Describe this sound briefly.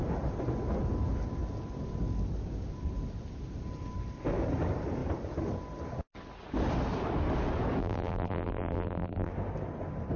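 Heavy rainstorm: loud, dense rain noise over a steady deep rumble.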